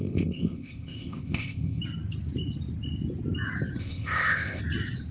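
Outdoor birdsong: small birds chirping, and a crow cawing a few times a little after three and a half seconds in. Under it runs a steady high insect drone and a low steady rumble, with one sharp click about a second in.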